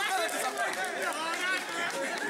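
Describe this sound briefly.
Speech only: voices talking throughout, with overlapping chatter.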